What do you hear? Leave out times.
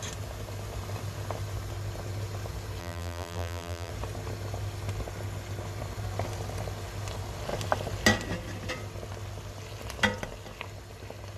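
Chickpeas and potato cubes frying in oil in a pot, stirred with a wooden spoon.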